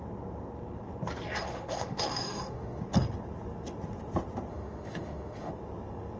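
A cat batting a domino piece across a wooden floor under a door: bursts of scraping and light clicking, a dull knock about three seconds in, then a few faint taps.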